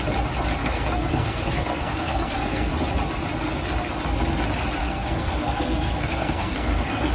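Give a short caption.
A small shrine waterfall: a thin stream of water pouring from a wooden spout and splashing onto rocks and into the pool below.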